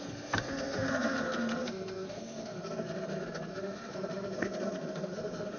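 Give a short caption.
Axial SCX10 III RC rock crawler's 2300kv brushless motor and geared drivetrain whining as it creeps over rock. The pitch rises and falls with the throttle, with a few sharp knocks as the tyres and chassis meet stone.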